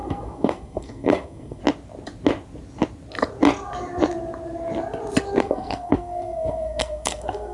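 Crunching and chewing a mouthful of white chalk coated in red clay slurry: sharp, irregular crunches, the loudest about a second in and near three and a half seconds in.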